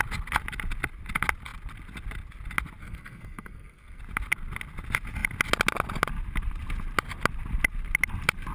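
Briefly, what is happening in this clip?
Mountain bike running fast down a rough dirt trail: tyres on dirt and rocks, with frame and chain rattling and dense irregular knocks from the bumps, louder over the rougher stretches.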